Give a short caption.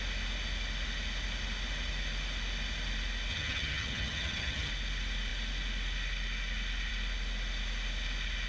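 Light aircraft's 150 hp Lycoming engine and propeller running, with heavy wind rush over a camera on the wing strut, through the approach and landing of a Bellanca Decathlon.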